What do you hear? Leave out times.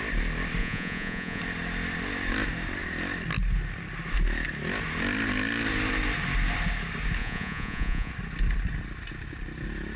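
Honda CRF450R's four-stroke single-cylinder engine revving up and down as the motocross bike is ridden hard over a dirt track, heard from a helmet camera. A few sharp knocks stand out from the engine.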